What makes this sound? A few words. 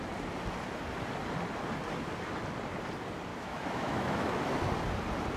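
surf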